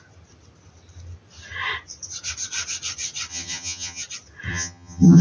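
Small paintbrush scrubbing pink gel chalk onto EVA foam in fast, even back-and-forth strokes, about eight a second, for a couple of seconds.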